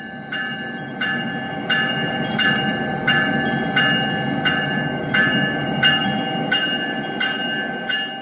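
Railroad bell struck in a steady rhythm, about one and a half strokes a second, each stroke ringing on, over the steady rumble of a train. The sound swells in at the start and dies away near the end.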